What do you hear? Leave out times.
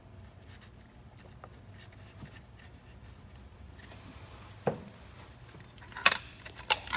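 Scattered metallic clicks and knocks as A/C refrigerant lines and their fittings are worked by hand onto a truck's expansion valve block.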